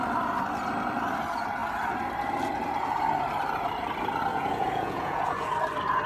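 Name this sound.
RC car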